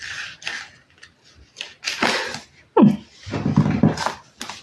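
Paper pages of a small paperback guidebook rustling and flicking as it is handled. About three seconds in comes a falling growl and then a low rumble: a hungry, empty stomach growling.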